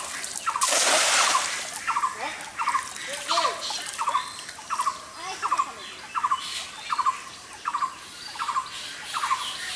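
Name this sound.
bird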